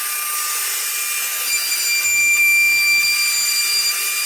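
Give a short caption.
CNC router spindle running at a steady high-pitched whine while its bit routes grooves into a wooden door panel, with the hiss of the cut.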